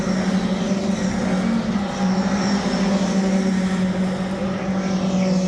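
Ginetta G40 race cars' engines running as a line of them passes through a corner, a steady engine drone from several cars together.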